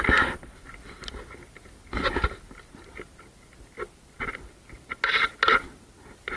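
Irregular crunching footsteps on a floor strewn with grit and debris, a handful of short crunches a second or more apart, the first the loudest.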